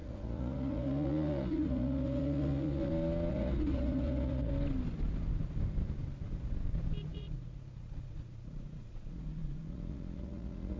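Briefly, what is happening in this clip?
Bajaj Pulsar NS200's single-cylinder engine accelerating hard through the gears.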